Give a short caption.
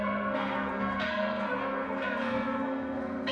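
Church bells ringing. First comes a quick, busy peal of several bells at different pitches.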